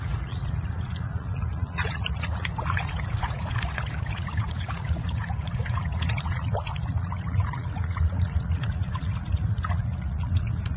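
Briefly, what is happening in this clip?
Water splashing and trickling at the surface of a tilapia pond, with many small pops and a few louder splashes, over a steady low hum.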